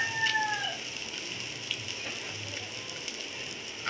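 Meat sizzling on a Korean BBQ hot pot grill: a steady hiss with a few small pops. In the first second, the tail of a rooster's crow falls slightly in pitch and fades out.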